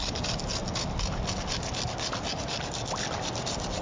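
Fillet knife cutting along the skin of a mahi-mahi to outline the fillet, a dense run of small scratchy clicks as the blade works through the skin.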